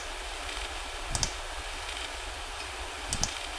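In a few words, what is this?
computer mouse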